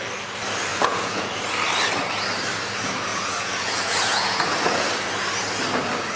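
Several radio-controlled touring cars racing on a hall floor: their motors whine up and down as they accelerate and brake, over a steady hiss of tyres. There is a sharp knock about a second in and another near the end, as cars hit the track boards or tumble.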